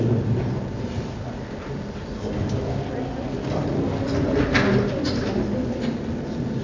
Nossa Senhora do Pópulo, Portugal - Auditório EP2
An Auditorium for classes in ESAD.CR, which is round and has an specific acoustic.